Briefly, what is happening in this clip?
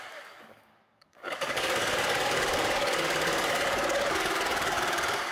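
Electric jigsaw cutting relief cuts into plywood: two runs of the motor and blade sawing.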